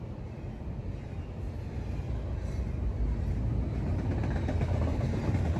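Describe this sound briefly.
Double-stack intermodal container train's well cars rolling past at track speed: a steady, loud rumble of steel wheels on the rails.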